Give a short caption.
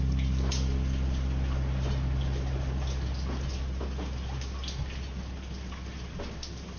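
Scattered water drops pattering like light rain, over a low hum that fades out.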